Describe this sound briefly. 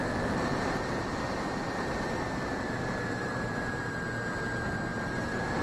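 Model airplane's motor and propeller running steadily in flight, heard from on board: a whine that drifts slowly up and down in pitch as the autopilot works the throttle, over heavy wind rush across the microphone.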